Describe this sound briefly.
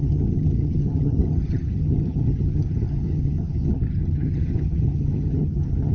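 Wind buffeting the microphone of a GoPro on a mountain bike riding downhill: a steady, loud, low rumble, with faint clicks and rattles over it.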